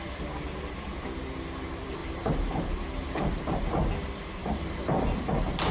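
A synchronised pair on a 3 m springboard: a series of knocks and thuds from the board during the takeoff, then a sharp splash as both divers enter the water about five and a half seconds in, over a steady background hiss.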